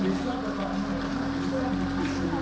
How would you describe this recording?
People walking and talking. Tech Note : Sony PCM-M10 internal microphones.